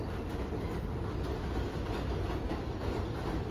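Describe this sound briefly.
New York City subway train of R46 cars running past on the elevated track.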